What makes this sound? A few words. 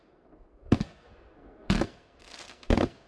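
fireworks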